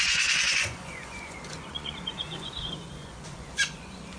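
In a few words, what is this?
magpie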